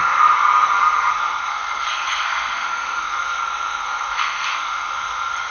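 N scale ALP-45DP model locomotive's DCC sound decoder playing its diesel engine sound through the tiny onboard speaker: a steady hissing drone with a hum, which cuts off suddenly near the end.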